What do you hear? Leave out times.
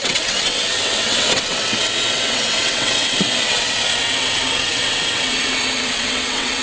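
Homemade electric garden tractor with a 24-volt shunt-wound DC motor at work, a quiet whirring of motor and drivetrain as it drags a tine ripper through loose dirt.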